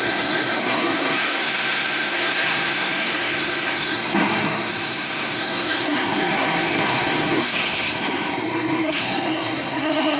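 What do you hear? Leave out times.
Hydraulic power unit of a press running.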